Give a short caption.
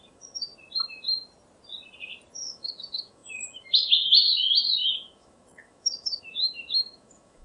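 Small birds chirping on and off.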